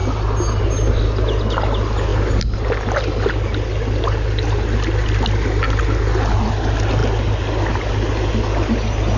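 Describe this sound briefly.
Creek water running steadily, with a few sharp clicks at intervals.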